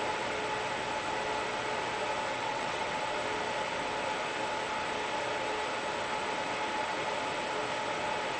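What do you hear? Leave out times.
Steady hiss with a few faint, constant high whining tones and no distinct events: the room tone of a small room, with no audible strokes of the brush.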